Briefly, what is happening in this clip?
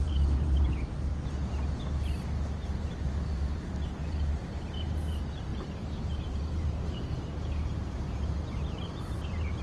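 Outdoor ambience: scattered short bird chirps over a steady low rumble.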